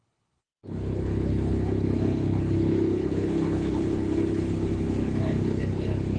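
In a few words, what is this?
motorboat engine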